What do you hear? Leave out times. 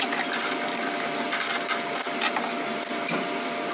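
Scattered clicks and taps of 3D-printed plastic model-car parts being handled and fitted together, a wheel being pushed onto a printed suspension assembly, over a steady faint hum.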